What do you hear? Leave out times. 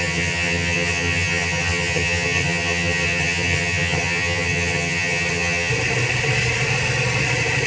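Steady hiss with a faint low hum, unchanging throughout, like continuous room or appliance noise.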